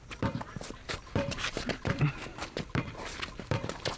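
Basketball dribbled on a concrete driveway: about five hard bounces in a steady rhythm, a little under a second apart.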